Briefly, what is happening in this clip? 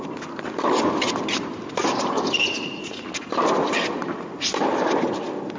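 Tennis rally.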